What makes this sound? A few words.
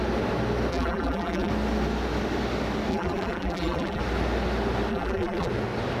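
track machine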